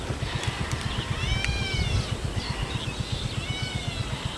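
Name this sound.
animal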